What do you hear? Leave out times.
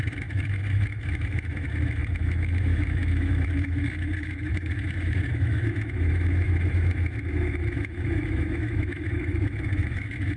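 Go-kart engine running steadily while driving, its pitch rising and falling a little as the throttle changes.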